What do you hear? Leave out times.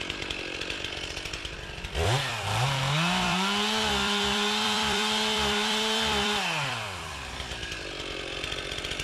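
Chainsaw revving up and cutting into a downed log.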